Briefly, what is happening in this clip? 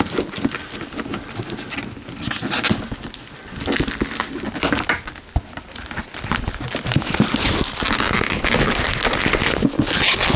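Plastic shrink wrap being slit with a pocketknife and torn and peeled off a cardboard game box, crinkling and crackling in irregular bursts with sharp clicks.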